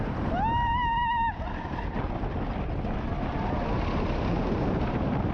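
Wooden roller coaster train running fast along its track, its rumble mixed with wind rushing over the microphone. About half a second in, a rider lets out a high yell that rises and holds for about a second.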